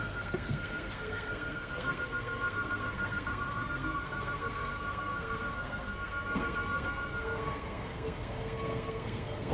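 AGC bimode railcar (BGC Normandie) pulling slowly into the station, its running noise carrying steady high-pitched whining tones over a low hum; the tones fade out about eight seconds in.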